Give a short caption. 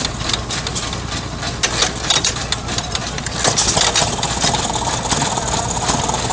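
1930 Maytag washing machine's gasoline engine being kick-started with its foot pedal.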